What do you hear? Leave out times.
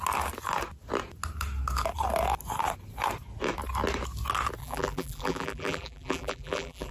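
Wet chalk coated in chalk paste being bitten and chewed close to the microphone.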